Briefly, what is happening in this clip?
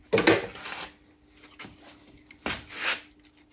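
Metal clicks and scraping as a piston's rings are worked past a homemade ring compressor into the cylinder bore with a pick.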